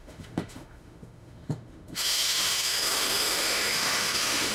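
Air rushing out of an inflatable boat as it is let down: a loud, steady hiss that starts suddenly about two seconds in, after two faint knocks.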